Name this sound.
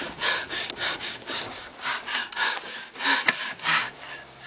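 breathing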